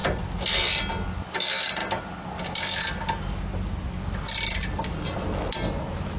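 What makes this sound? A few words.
ratchet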